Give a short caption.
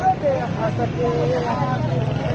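Voices talking over a steady low engine hum from a vehicle running in the street.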